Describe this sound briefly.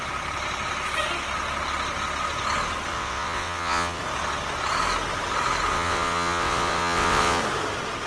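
1995 Ford AeroMax L-9000 truck tractor's diesel engine running as the truck drives on gravel.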